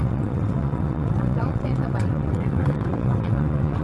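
Steady low hum inside an Airbus A320 cabin at the gate, the aircraft's ventilation and systems running with a faint steady tone over the rumble. Passengers' voices murmur indistinctly underneath.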